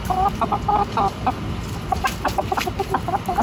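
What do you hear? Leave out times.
Chickens clucking in short calls, with many sharp clicks throughout.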